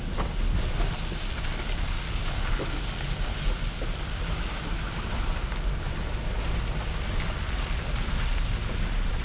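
Wind buffeting the microphone: a steady, loud low rumble with a few faint knocks.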